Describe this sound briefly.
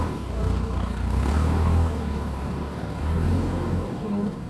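Diesel engine of a JCB backhoe loader working under load as it digs and pushes earth, its pitch rising and falling with the throttle.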